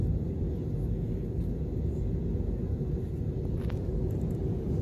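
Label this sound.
airliner cabin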